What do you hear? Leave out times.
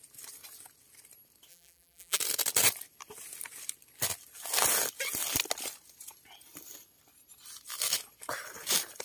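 Dry plant matter crackling, snapping and tearing in irregular bursts, as stalks and leaves are broken, pulled apart or trodden on in forest undergrowth.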